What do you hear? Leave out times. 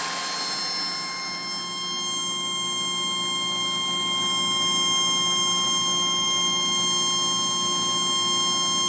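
Atlas Copco ZR 250 two-stage oil-free screw compressor running loaded with a steady multi-tone whine.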